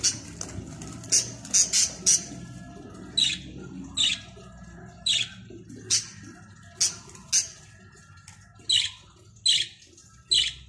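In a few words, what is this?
budgerigar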